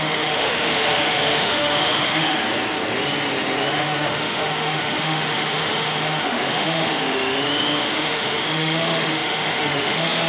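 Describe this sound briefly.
Tree-felling machinery running: an excavator's engine and chainsaws. A steady motor hum shifts up and down in pitch as the revs change, with a wavering high whine above it.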